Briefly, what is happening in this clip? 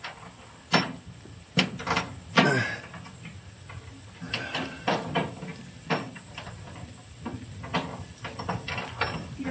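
Nuts being threaded by hand onto stainless steel bolts from under a pickup's bed: sporadic small metallic clicks and scrapes.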